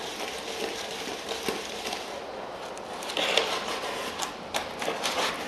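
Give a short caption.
Gloved hands scooping wet black tile grout from a tub and smearing it over a styrofoam-and-cement rock panel: uneven rubbing and scraping with scattered light knocks and clicks.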